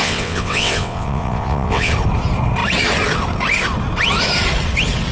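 Electric RC car's motor whining in repeated short throttle bursts, about seven of them, each rising then falling in pitch, over a low rumble.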